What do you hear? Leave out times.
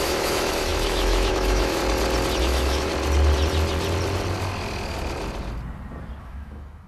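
Outdoor ambience: birds chirping over a low rumble.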